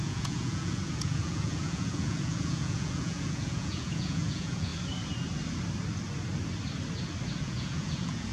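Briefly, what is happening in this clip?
Steady low rumble of outdoor background noise.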